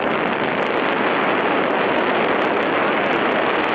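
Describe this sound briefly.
Steady, loud rushing noise of skiing downhill: wind over the camera's microphone mixed with skis sliding on hard-packed snow.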